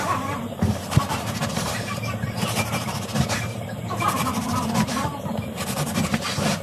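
A long kitchen knife sawing through a baked sponge cake, with a few light knocks of the blade against a wooden cutting board about half a second in.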